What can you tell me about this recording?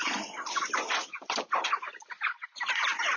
Soundscapes > Nature
Meat birds chicken feeding 06/21/2024
Feeding chickens meet birds
Feeding, farming, farm, country